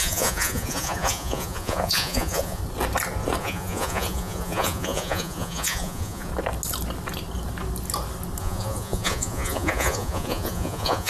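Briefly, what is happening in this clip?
Close-miked chewing of roti and chicken curry.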